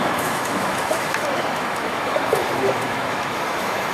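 Domestic pigeons cooing softly over faint background hum, with a single sharp click about one and a half seconds in.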